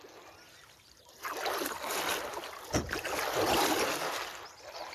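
Kayak paddle strokes in the water: two long swishing splashes, each swelling and fading over about two seconds, with a brief click between them.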